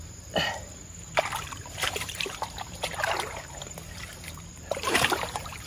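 Hands and an arm moving through shallow water, giving a few short, irregular sloshes and splashes.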